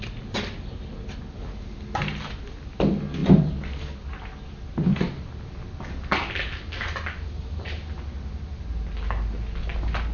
former palm oil factory and storage, closed since decades, now beeing rebuild as luxus lofts, construction set on ground floor, lots of debris, binaural exploration.